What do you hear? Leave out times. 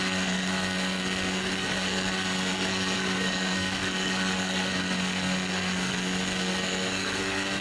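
Electric motor and propeller of a HobbyZone Champ RC plane whining steadily in flight, heard close up from the plane itself.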